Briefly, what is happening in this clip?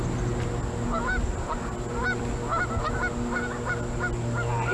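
Many short birdlike calls, each rising and falling in pitch, repeating through the whole stretch over a steady low hum.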